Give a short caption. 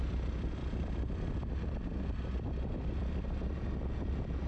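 Wind rushing over the microphone of a camera carried low on a moving motor scooter, with the steady run of the scooter's engine and tyres on the road underneath.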